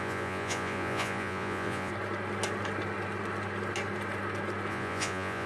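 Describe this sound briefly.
A spatula stirring a thick goulash in a stainless steel pot, scraping and now and then knocking against the metal side.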